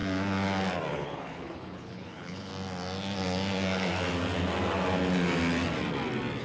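Flat-track racing motorcycle engines revving as bikes go past on the dirt oval, rising and falling in pitch, loudest about a second in and again around five seconds.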